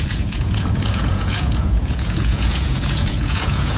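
Plastic medical packaging crinkling and rustling in gloved hands, with many small crackles and clicks, as a mucosal atomization device is handled and screwed onto a syringe.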